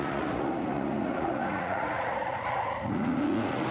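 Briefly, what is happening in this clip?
Engine of a fire drill team's motorized racing rig, run hard with its pitch climbing and dropping in a series of surges.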